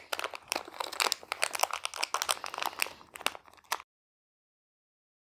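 Metallised anti-static bag crinkling as it is opened by hand: a dense run of crackles that stops abruptly about four seconds in.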